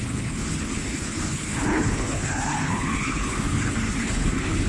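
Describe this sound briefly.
Amada RG-100 hydraulic press brake's pump motor starting up.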